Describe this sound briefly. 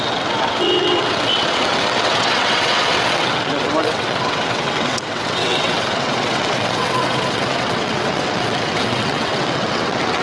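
Busy roadside noise around a bus: steady traffic and engine noise mixed with the voices of a crowd.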